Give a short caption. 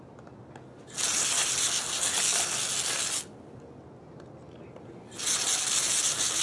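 Garden hose spray nozzle jetting water onto a boiled hog skull on concrete, rinsing off the last of the meat. The spray comes in three bursts of hissing water.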